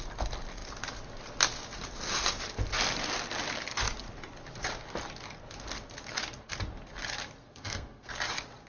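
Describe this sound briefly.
A cardboard trading-card hobby box being torn open and its foil-wrapped packs pulled out and set down. It makes a long run of irregular crinkling, rustling and tearing.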